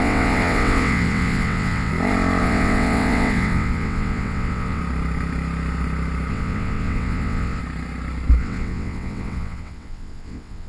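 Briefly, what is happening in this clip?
Kawasaki KX250F four-stroke single-cylinder motocross engine heard from the rider's helmet, revving up and down in surges through gear changes and throttle, with a few knocks from the bike hitting bumps and ruts over a rushing noise.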